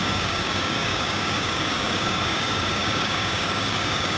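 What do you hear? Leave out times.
Steady hiss with a faint, thin high-pitched electrical whine: the background noise of a webcam microphone, with no other sound in it.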